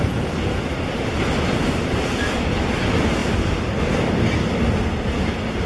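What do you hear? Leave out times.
A freight train's container and tank-container wagons rolling past, their wheels running over the rails.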